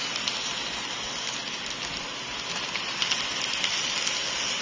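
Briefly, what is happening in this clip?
Model train running past on sectional track: a steady whirring hiss from its motor and wheels, with light clicks as the wheels cross the rail joints.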